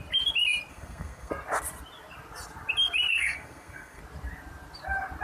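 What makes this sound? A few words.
songbird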